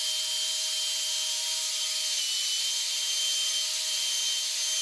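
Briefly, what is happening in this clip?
Cordless drill set to its lowest speed, running steadily with a mixing paddle stirring silicone mould rubber in a plastic cup: an even motor whine. The low speed is chosen to keep air bubbles from being whipped into the silicone.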